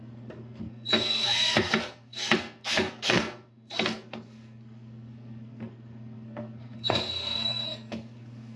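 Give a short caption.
DeWalt cordless drill/driver run in several short bursts, its motor whining, as it drives cabinet handle screws through the door, with clicks and knocks of handling between the runs. A steady low hum sits underneath.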